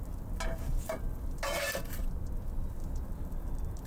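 Eggs frying in a pan, with a few short scrapes of a utensil against the pan over a steady low rumble.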